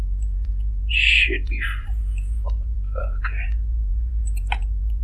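Computer keyboard and mouse clicks over a steady low electrical hum on the microphone, with a short breathy vocal sound about a second in.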